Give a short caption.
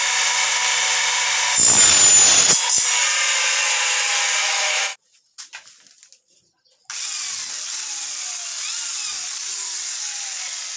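Electric miter saw motor spinning up and cutting through square aluminium tubing.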